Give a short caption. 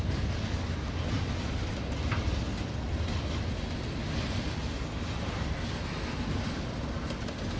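Freight train cars rolling past: covered hoppers, tank cars and boxcars, their steel wheels running on the rails in a steady low rumble.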